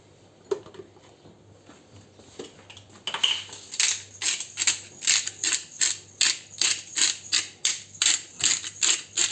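Hand pepper mill grinding black pepper in quick, regular twists, about three rasping strokes a second, starting about three seconds in. A single light knock comes about half a second in.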